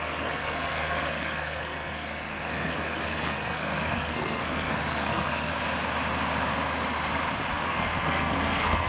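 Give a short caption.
E.M. Baldwin diesel cane-train locomotive running under load as it pulls a rake of loaded cane bins. The engine noise is loud and steady.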